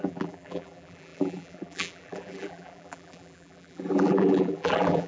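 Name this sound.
knife chopping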